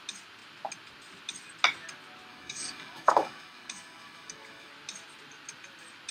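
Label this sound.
clicks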